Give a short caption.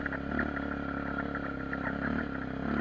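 Single-cylinder four-stroke engine of a Honda XR 250 Tornado trail bike, bored to 280cc and fitted with a ProTork Powercore exhaust, running under way on a dirt trail, its pitch rising and falling with the throttle. Short knocks and rattles from the bike come through now and then.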